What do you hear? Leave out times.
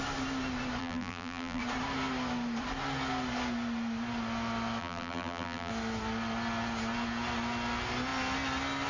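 Race car engine heard from inside the cockpit, running hard at a steady high note, with several brief dips and abrupt steps in pitch as it changes gear or lifts, over loud road and tyre noise.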